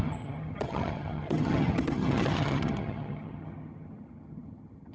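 Aerial fireworks going off: five sharp bangs in the first two and a half seconds, with crackling between them that dies away by about the fourth second.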